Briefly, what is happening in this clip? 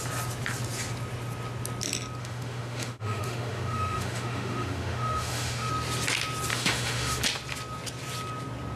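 Sheets of paper rustling and crinkling in short scattered bursts as a sheet laid on wet paint is handled and peeled back off, over a steady low hum.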